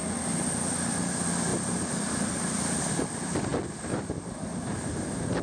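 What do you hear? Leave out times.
CrossCountry Voyager diesel multiple unit running past, its underfloor diesel engines droning over wheel-on-rail rumble.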